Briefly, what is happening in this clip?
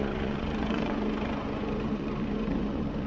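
Helicopter landing, its engine and rotors running steadily with a low rumble under a constant engine tone.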